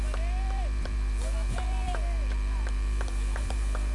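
Steady electrical mains hum with a stack of overtones, carried on the audio feed while the commentator is silent. Over it come a few faint clicks and brief faint tones that rise and fall.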